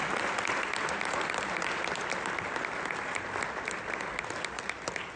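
Audience applauding, with one person's sharp, evenly spaced claps standing out over the crowd's clapping. The applause gradually dies down.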